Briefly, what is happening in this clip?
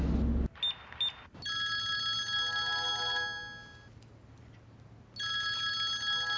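A smartphone ringing with an incoming call.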